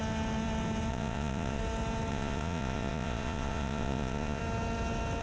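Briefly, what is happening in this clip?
Racing kart engine running at high revs.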